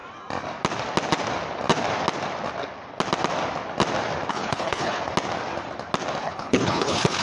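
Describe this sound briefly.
A fireworks display: aerial shells and firecrackers going off in quick succession, many sharp bangs with crackling between them.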